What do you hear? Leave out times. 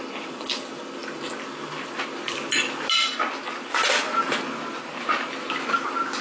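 Forks clinking and scraping against plates as noodles are eaten, in scattered short clicks.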